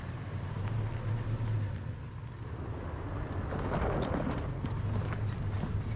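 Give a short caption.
An off-road 4x4's engine running low and steady at crawling speed.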